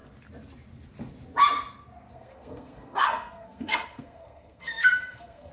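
Australian Shepherd puppies giving short, high-pitched yips and barks, about five in all, spaced a second or so apart.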